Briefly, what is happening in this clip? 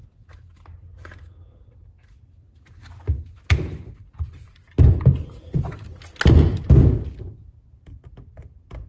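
Hard plastic knocks and clatter as a HART cordless impact driver's housing is handled and pulled apart on a bench.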